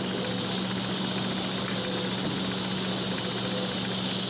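Steady, faint hiss of air escaping from a Senco pneumatic brad nailer between shots, over a low steady hum.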